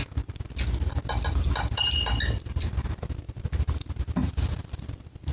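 Fork clinking and scraping against a plate while spaghetti is twirled, a series of irregular light taps with one brief ringing clink about two seconds in.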